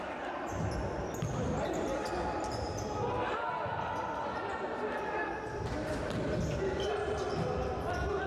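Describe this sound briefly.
Futsal being played in an echoing sports hall: a ball kicked and bouncing off the hard court floor in repeated sharp knocks, with players' shouts throughout.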